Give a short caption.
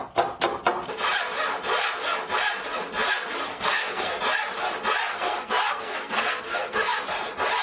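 A hand chisel paring and scraping out a groove in a pine board in quick repeated strokes.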